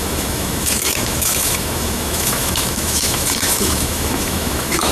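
Light clicks and rustles of small plastic and paper pieces being handled on a desk, a few irregular taps a second with quiet gaps, and a sharper click near the end.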